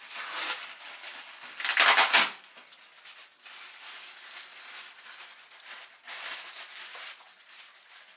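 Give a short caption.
Packaging being handled: plastic wrap and papers rustling and crinkling in bursts, with a few short knocks against the cardboard box.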